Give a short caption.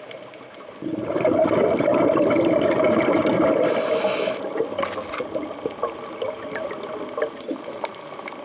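Scuba diver breathing through a regulator underwater: a short hiss on each inhale.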